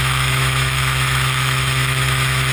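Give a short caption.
Beechcraft BE33 Bonanza/Debonair's single piston engine and propeller droning steadily in low-level cruise, with the rush of airflow over the wing.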